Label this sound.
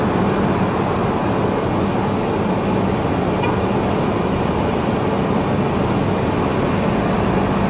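traffic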